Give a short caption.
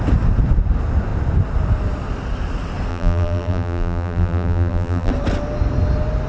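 Motorcycle riding along in traffic, wind buffeting the helmet microphone over the engine's rumble.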